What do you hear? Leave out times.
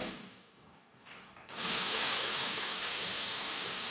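La Marzocco GB5 espresso machine.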